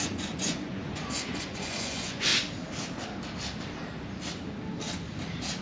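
Short hisses of a WD-40 aerosol can spraying through its straw onto motorcycle suspension and frame pivot bolts, several brief bursts with the strongest about two and a half seconds in.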